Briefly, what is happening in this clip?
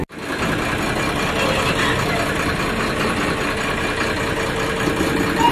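Bharat Benz 4023 truck's six-cylinder diesel idling in neutral, heard from inside the cab, with one cylinder not firing: the misfire behind its low pickup.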